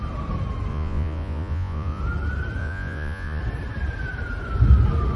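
Emergency vehicle siren on a slow wail, its pitch falling, rising again about one and a half seconds in, then falling once more, over a low rumble. A brief low thump comes near the end.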